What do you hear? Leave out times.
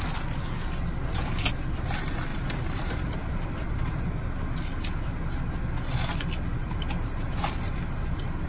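Biting into and chewing a crispy Popeyes spicy fried chicken sandwich, with scattered crunches and crinkles of its paper wrapper, over a steady low rumble in the car cabin.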